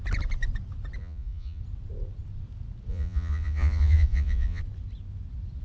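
Mourning dove wings whistling as a dove flies in and lands: a fast run of about ten whistling pulses a second, heard twice, about half a second in and again around three to four and a half seconds in. The second run comes with a low buffet of wingbeats close by.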